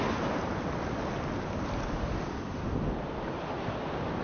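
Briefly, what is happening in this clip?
Ocean surf breaking and washing up a sandy beach, swelling and easing with each wave, with wind buffeting the microphone.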